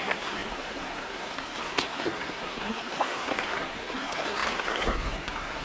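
Shallow rocky stream trickling, with irregular splashes of feet wading through the water. A low rumble comes in near the end.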